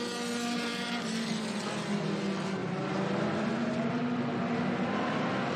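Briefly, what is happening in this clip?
A pack of four-cylinder dirt-track stock cars racing past, several engines running at once and rising and falling in pitch as they go through the turns.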